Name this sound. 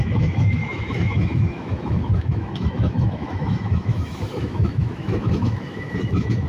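light-rail train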